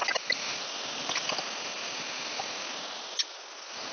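Chopped onions, tomatoes, chillies and cashews frying in oil in a kadai, a faint steady sizzle, with a few quick clinks of the spatula against the pan at the start and one sharp clink about three and a half seconds in.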